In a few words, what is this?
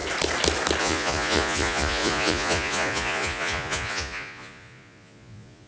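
applause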